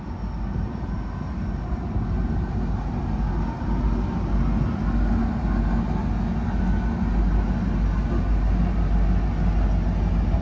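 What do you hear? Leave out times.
Union Pacific train passing, its diesel locomotives giving a steady low rumble with wheel noise on the rails.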